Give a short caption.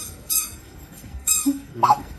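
Asian small-clawed otter calling.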